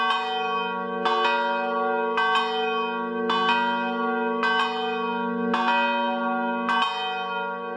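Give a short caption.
Three church bells swinging and ringing together in an open belfry.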